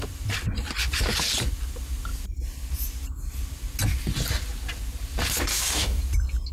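A few short bursts of soft noise over a steady low hum, picked up by an open computer microphone.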